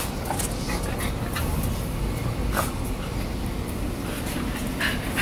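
Shetland sheepdog sniffing in short, scattered snuffs, with a cluster of them near the end.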